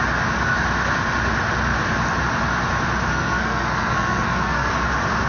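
Passenger boat's engine running steadily under way, a continuous even drone.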